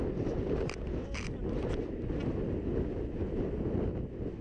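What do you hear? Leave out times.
Wind buffeting the camera microphone as a steady low rumble.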